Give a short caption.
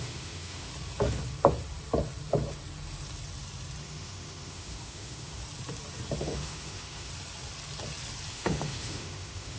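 Shredded chicken, carrots and celery sizzling in a nonstick wok while a wooden spatula stirs and scrapes through them.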